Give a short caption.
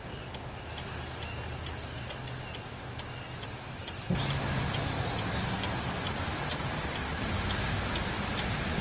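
Mechanical cuckoo clock ticking.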